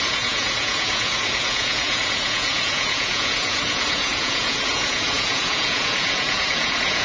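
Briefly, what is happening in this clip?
Band sawmill running steadily, its blade and drive whirring as a teak log is sawn.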